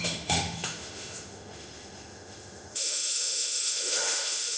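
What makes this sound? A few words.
frying pan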